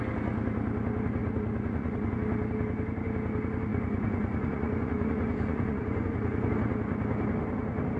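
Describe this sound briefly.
ATV engine working up a rocky trail, revving and easing off over and over.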